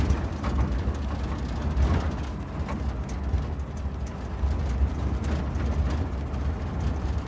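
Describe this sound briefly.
A car driving along a road: a steady low rumble from the engine and tyres, with a few short knocks.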